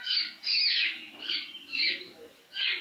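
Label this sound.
sparrow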